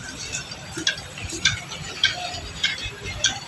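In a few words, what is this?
ticking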